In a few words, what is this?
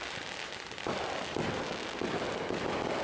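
fireworks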